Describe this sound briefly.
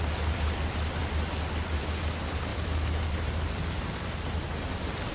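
Heavy rain pouring steadily.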